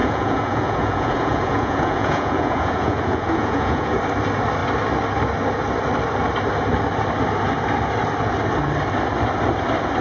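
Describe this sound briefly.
Steady, dense din of heavy quarry machinery: a tracked mobile rock crusher running while a CAT 330D excavator and a CAT wheel loader run their diesel engines.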